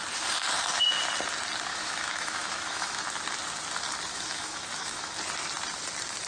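Jollof rice and shredded cabbage sizzling and crackling in a hot non-stick pot while a wooden spatula stirs and scrapes through it, with a few sharp knocks and a brief squeak about half a second in.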